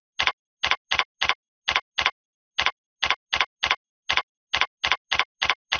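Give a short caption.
Typing on a computer keyboard.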